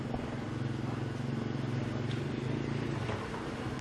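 A motor vehicle engine running steadily at low revs, a continuous low hum, with a few faint clicks over it.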